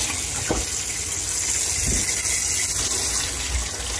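Kitchen tap running steadily into a stainless steel sink, the stream splashing over hands as green chillies are rinsed under it.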